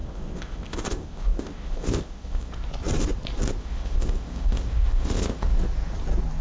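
Walking footsteps, irregular sharp scuffs about one or two a second, over a low rumble.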